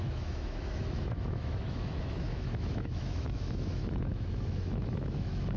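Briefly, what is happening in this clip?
Wind rushing over the microphone of a TVS Apache RTR motorcycle at highway speed, with the engine running underneath as the bike accelerates.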